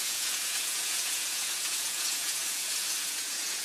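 Masala-coated chicken leg pieces frying in hot oil and butter in a stainless steel pan, a steady sizzle.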